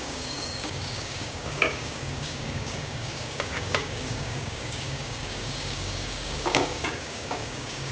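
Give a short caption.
Masala sizzling in oil in a metal pot as tomato and cauliflower pieces go in and are stirred with a spatula. A steady frying hiss runs throughout, broken by scattered scrapes and knocks of the spatula and vegetables against the pot.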